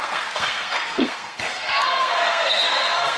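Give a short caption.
Indistinct voices in a handball hall.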